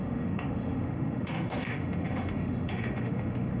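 Small glass seasoning jars being handled and shaken over a plastic bowl: sharp clicks and clinks, a single one early, then clusters about one and two and a half seconds in, over steady low background noise.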